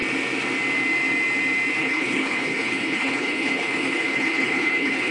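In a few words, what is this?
stand mixer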